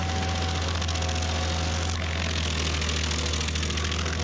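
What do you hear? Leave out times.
Rayco RG50 stump grinder's engine running steadily under load as its toothed cutter wheel grinds through a maple stump below ground level, with a continuous hiss of wood chips being thrown.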